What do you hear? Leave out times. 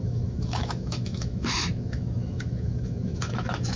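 Paper picture book being handled and its page turned.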